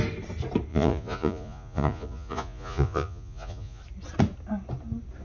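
Cardboard gift box and paper packaging being handled by hand: irregular soft taps, knocks and rustles, with one sharper knock about four seconds in.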